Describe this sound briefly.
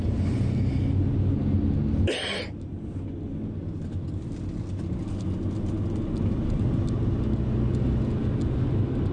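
Minibus engine and road noise heard from inside the cabin while driving: a steady low drone.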